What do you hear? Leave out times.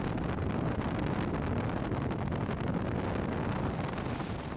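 Steady road and wind noise heard from a moving vehicle on a highway, with wind rushing over the microphone.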